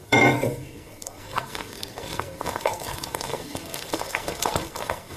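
Wire whisk beating thick gram-flour batter in a plastic bowl: irregular clicks, taps and scrapes of the wires against the bowl. A louder short sound comes about a third of a second in.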